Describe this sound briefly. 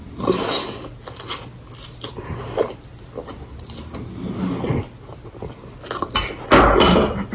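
Eating sounds: chewing.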